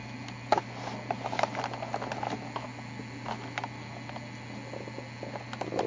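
A steady low electrical hum, with scattered light clicks and taps of handling noise as the camcorder moves.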